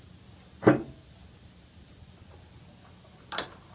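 Snap ring pliers and a steel snap ring clicking against the inside of a metal pneumatic actuator sleeve as the ring is fitted into its groove: a dull knock about a second in and a sharp click about three and a half seconds in.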